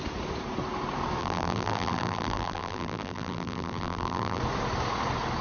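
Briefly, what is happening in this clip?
Northern Class 170 Turbostar diesel multiple unit approaching and passing close by, its underfloor diesel engines running over the noise of wheels on rail.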